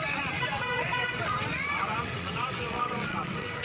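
Voices talking over busy street noise, with a motorcycle engine running close by as a steady low rumble.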